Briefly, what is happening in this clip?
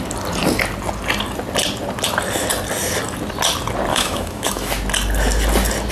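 Close-miked eating of a whole fried fish: its crisp, spice-crusted skin crackles and snaps as fingers tear it apart, mixed with crunching and chewing.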